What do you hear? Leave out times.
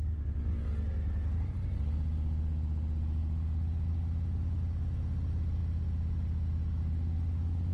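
Harley-Davidson Breakout 117's Milwaukee-Eight 117 V-twin running through Vance & Hines Eliminator 300 slip-on mufflers, a loud, deep exhaust note at cruising revs.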